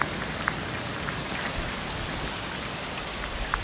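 Rain falling steadily, a soft even hiss with scattered individual drops plinking over it.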